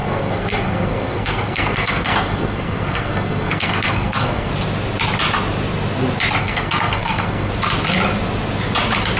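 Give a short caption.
Typing on a computer keyboard: quick runs of keystrokes with short pauses between them, over a low steady hum.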